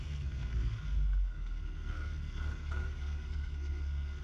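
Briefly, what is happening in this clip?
Engine of a 2WD Toyota 4Runner dirt-track race truck running hard, heard from inside the cab as a loud, deep drone. A few sharp knocks and rattles of the body and cage come through.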